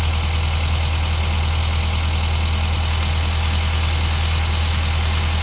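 Takeuchi TL10V2 compact track loader's diesel engine idling steadily.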